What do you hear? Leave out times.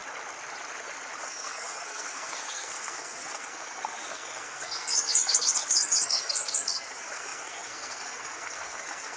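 Indigo bunting singing.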